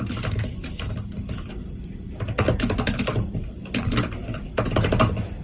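Typing on a computer keyboard in quick runs of keystrokes with short pauses between them.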